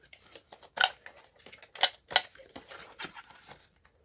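Small folding cardboard box being opened by hand: a handful of short, separate scrapes and snaps as its flaps are pulled and bent back.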